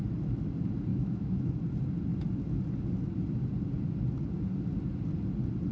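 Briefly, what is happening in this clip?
Steady low rumble of engine and airflow noise inside the cabin of a Boeing 737-700 in descent, from its CFM56-7B turbofans and the air rushing past the fuselage.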